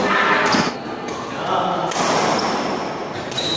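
Doubles badminton rally in a large hall: rackets striking the shuttlecock and players' shoes on the court, with a sharp hit about half a second in.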